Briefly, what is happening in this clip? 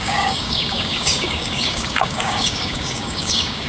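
A knife slicing through button mushrooms and knocking on a wooden cutting board.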